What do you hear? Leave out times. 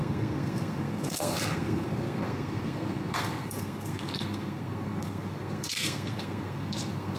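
Kitchen knife tapping and clicking on a white cutting board as raw shrimp are cut and handled.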